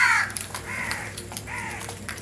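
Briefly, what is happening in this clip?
House crows cawing: about a dozen harsh calls come one after another.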